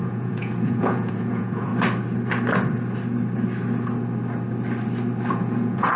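A picture book being handled and its pages turned: a few short rustles and taps, the loudest near the end as a page flips over, over a steady low hum.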